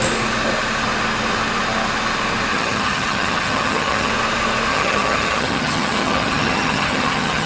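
Steady mechanical hum and hiss under the car, with a light tool click about half a second in and a short cluster of clicks near the end as a plug is tightened.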